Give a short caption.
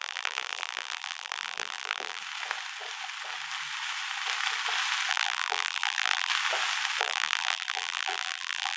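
Sliced baby corn hitting hot oil in a nonstick pan and sizzling as it fries, the hiss starting suddenly as the pieces go in. A wooden spatula stirs and knocks the pieces around.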